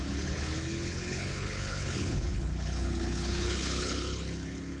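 A motor vehicle engine running, its pitch gliding slowly up and down, easing off near the end.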